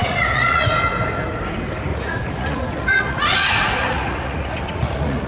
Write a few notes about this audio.
Sunday afternoon, Equinox, first autumn day. ambience at Gropishaus, lots of echoing sounds from in and outside. (SD702, Audio Technica BP4025)